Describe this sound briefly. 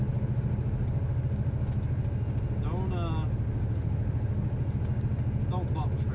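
Heavy truck's diesel engine running at a steady cruise, heard from inside the cab as a constant low drone.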